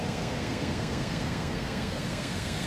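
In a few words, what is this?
waterfall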